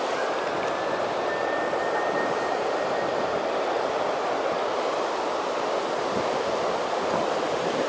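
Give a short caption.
Steady rushing of river water spilling over a low weir.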